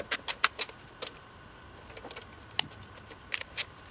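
Hand ratchet clicking quickly, about six clicks a second, as valve cover bolts are run down. It stops about a second in, followed by a few single clicks.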